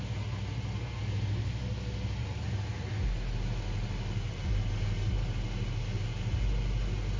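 A 350 V8 idling steadily while its valves are adjusted with the engine running, a rocker arm nut at a time. The low engine note shifts a few times.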